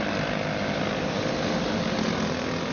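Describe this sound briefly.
Several dirt-track cage karts racing together, their small engines buzzing steadily at speed with no let-up.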